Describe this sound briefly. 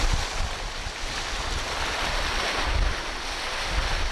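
Strong wind buffeting the microphone in gusts, over the steady wash of surf and choppy waves.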